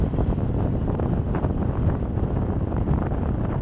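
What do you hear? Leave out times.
Loud wind buffeting the microphone: a rough, gusty rumble, strongest in the low end.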